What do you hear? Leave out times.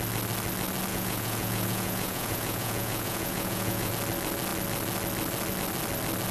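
Loud, steady noise track: an even hiss-like roar with faint low hum tones that shift slowly. It is presented as an esoteric healing noise.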